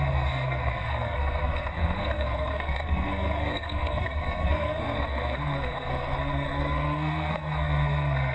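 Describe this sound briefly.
Race car engine heard from inside the cockpit, its revs climbing and dropping again and again as it is driven hard through the gears, over a constant low rumble and road noise.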